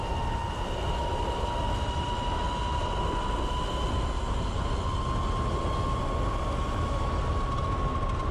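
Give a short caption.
Electric-converted Kawasaki KLX motorcycle cruising at speed: a steady whine from the electric drive that dips slightly in pitch as the bike slows and rises again as it speeds up, over heavy wind rumble on the microphone.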